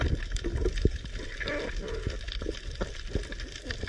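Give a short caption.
Water gurgling and churning around an underwater camera, with scattered knocks and clicks.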